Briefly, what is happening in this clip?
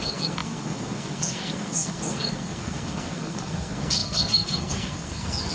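Small songbirds calling.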